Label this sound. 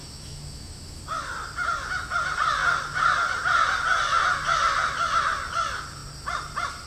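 animal call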